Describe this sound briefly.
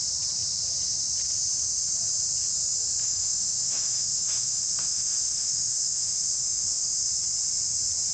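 Steady, high-pitched drone of an insect chorus.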